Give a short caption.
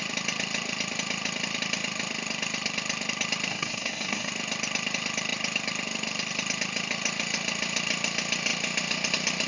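Weedeater Featherlite 25cc two-stroke engine, converted for an RC airplane, with a gutted muffler and a welded-on exhaust pipe, running at a steady speed while it turns an 18x6 propeller.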